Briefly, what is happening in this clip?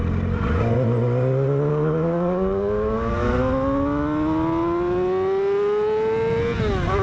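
2006 Yamaha R6's 600 cc inline-four engine under way. It runs steady at low revs.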